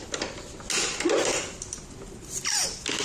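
Makeup items being handled on a table: a few sharp plastic clicks and knocks, about a second in and again near the end, with a short scraping slide between them.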